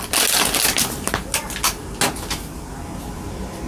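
Foil wrapper of a 2022 Topps baseball card pack crinkling as it is torn open and the cards are pulled out, followed by several light clicks and taps of card handling, then quieter rustling.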